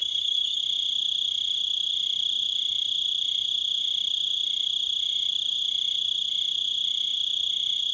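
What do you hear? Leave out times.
Crickets chirring in a continuous high-pitched trill.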